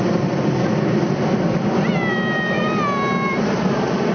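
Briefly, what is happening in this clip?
Hot-air balloon's propane burner firing in one long blast, a steady loud roar.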